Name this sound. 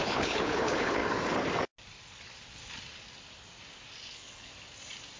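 train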